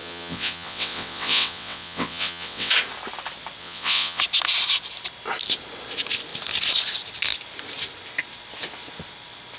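Irregular rustling, scuffing and clicking as the camera is handled and moved, loudest in the middle of the stretch, over a faint steady background.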